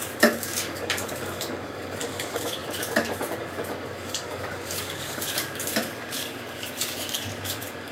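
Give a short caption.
Paper cupcake liners being pulled apart and set into metal muffin pans: faint scattered rustles and light clicks.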